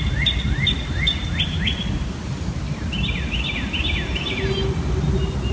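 A songbird singing in the background: two runs of quick, repeated downward-sweeping notes, the second starting about two and a half seconds in, over a low steady rumble.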